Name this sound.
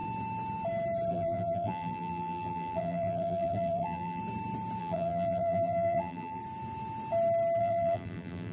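crossing alarm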